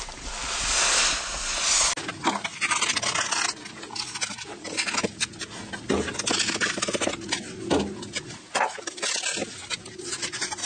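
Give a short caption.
A knife cutting and scraping expanding spray foam around a door frame: scattered scrapes and knocks.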